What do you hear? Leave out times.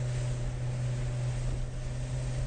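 Motorboat engine running under way, with wind and water rushing past.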